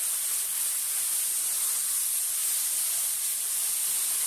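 Diced raw potatoes frying in hot mustard oil in a kadai, a loud, steady sizzle.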